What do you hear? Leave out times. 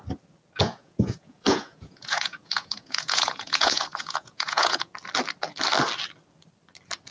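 Stiff cardboard trading cards being flipped through by hand and slid off a stack.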